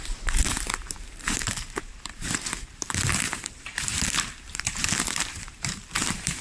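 Footsteps crunching and snapping over a dry pine-forest floor of twigs, needles and moss, about one step a second.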